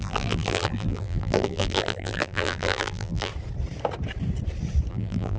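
Cardboard doll box with a clear plastic window being pried open and handled by hand: irregular crinkling, scraping and crackling of card and plastic, over a steady low rumble.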